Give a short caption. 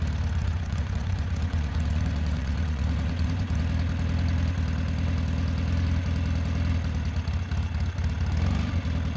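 Classic scrambler motorcycle's engine running at idle.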